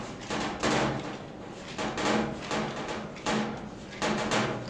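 Bread dough being kneaded by hand in a glass bowl: about eight irregular soft thuds and knocks as the dough is pushed and turned against the bowl, some coming in quick pairs.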